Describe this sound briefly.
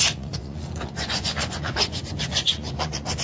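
Walnut butter knife blade being hand-sanded with a folded sheet of sandpaper.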